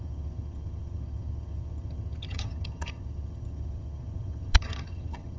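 Steady electrical mains hum, with a few scattered computer keyboard and mouse clicks, the sharpest a little after four seconds in, as text is selected, copied and pasted.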